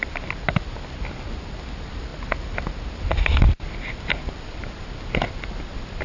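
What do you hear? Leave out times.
Scattered sharp clicks and ticks picked up through a submerged camera.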